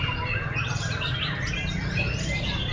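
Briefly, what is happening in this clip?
Many caged white-rumped shamas singing at once: a dense, unbroken chorus of overlapping whistles and rapid trills, over a steady low hum.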